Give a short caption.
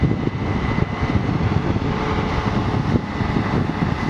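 Case IH 9230 Axial-Flow combine harvester running steadily under load while harvesting, a continuous engine and machinery drone with a thin, steady high whine over it.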